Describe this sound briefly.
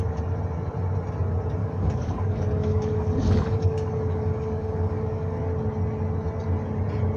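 Engine and hydraulics of a John Deere 1910G forwarder running steadily during crane loading, heard from inside the cab: a low drone with a steady whine over it. Now and then a sharp knock or clatter, typical of logs and the grapple.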